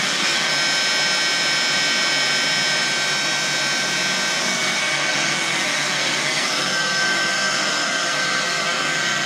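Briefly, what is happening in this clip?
Electric heat gun running steadily, a blower whoosh with a steady whine, shrinking heat-shrink tubing over crimped wire connectors.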